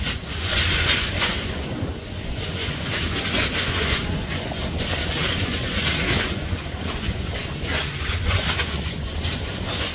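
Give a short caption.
Wind buffeting the microphone in uneven gusts, over a faint steady hum from the engines of a passing naval minehunter and its tug.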